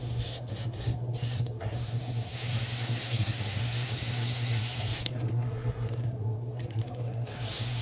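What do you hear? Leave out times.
Airbrush spraying paint onto a crankbait in repeated on-and-off strokes.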